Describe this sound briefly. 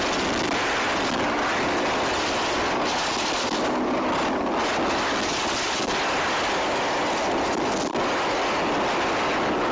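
KTM RC single-cylinder motorcycle engine accelerating through the gears, its pitch climbing and dropping back with each shift.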